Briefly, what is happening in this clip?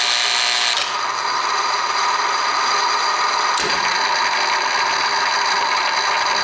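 Kingsbury 23 tapping unit running through its cycle.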